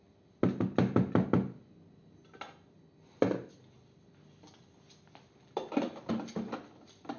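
Stainless steel Thermomix TM6 mixing bowl knocked and tapped while its last bit of mixture is emptied out: a quick run of about six knocks about half a second in, then a single knock. Near the end comes a clatter of knocks as the bowl is set back into the machine's base.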